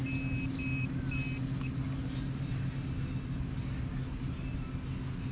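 Handheld metal-detecting pinpointer beeping three times in quick succession, short high beeps as it is probed into the sand hole, the sign of a metal target close by. A steady low rumble runs underneath throughout.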